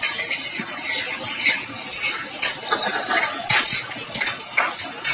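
Metal spatula scraping and clinking against a metal kadai as it stirs whole spices (bay leaves, cardamom, cinnamon, peppercorns, cloves) in hot mustard oil. The strokes are irregular and grow sharper and more frequent in the second half, over a faint sizzle of the oil.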